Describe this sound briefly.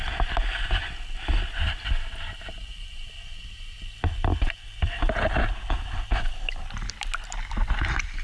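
Muffled underwater noise picked up through a GoPro Hero 4's waterproof housing submerged in a garden pond: a steady low rumble with scattered knocks and clicks.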